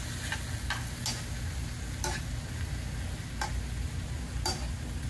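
Cubes of steak sizzling in a skillet while metal tongs turn them, the tongs clicking sharply against the pan about seven times at uneven intervals.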